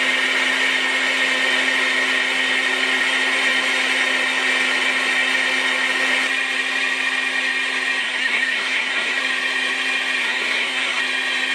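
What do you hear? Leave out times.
A NutriBullet RX 1700-watt blender running its SouperBlast soup cycle, blending chopped vegetables and broth in the pitcher.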